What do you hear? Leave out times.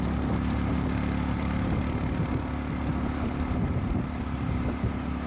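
Motorcycle engine of an open-sided passenger tricycle running steadily under way, with road and wind noise in the open cabin.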